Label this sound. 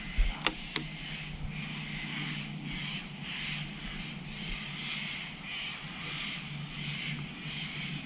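fishing reel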